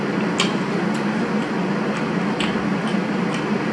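Close-up eating sounds: chewing with sharp, irregular mouth clicks and smacks, about one or two a second, over a steady low hum.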